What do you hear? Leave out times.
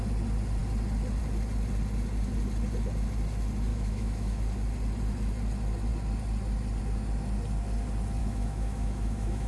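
Sightseeing boat's engine running with a steady low drone, heard on board.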